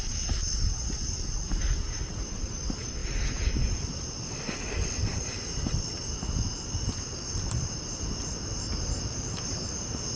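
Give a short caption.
Chorus of night insects trilling steadily in a high, pulsing band, several of them at slightly different pitches.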